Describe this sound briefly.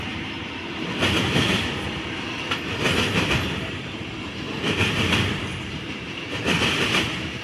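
Double-stack intermodal freight train rolling past, its well cars' wheels clattering on the rails over a steady rumble.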